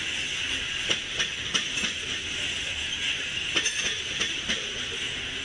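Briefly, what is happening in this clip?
Loaded coal hopper cars of a freight train rolling past: wheels clicking and knocking irregularly over the rails, over a steady hiss.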